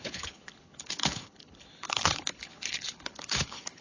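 Plastic and padded mailer packaging crinkling and rustling as it is handled, in irregular bursts with a few louder crackles.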